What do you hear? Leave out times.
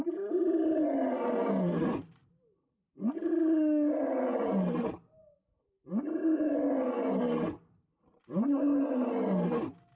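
A lion roaring.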